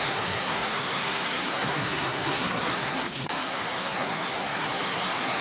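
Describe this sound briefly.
Heavy storm rain pouring down steadily, drumming on paving and foliage.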